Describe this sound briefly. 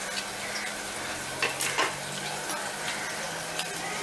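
Metal knife scraping and clinking against a steel tray as squares of burfi are prised out.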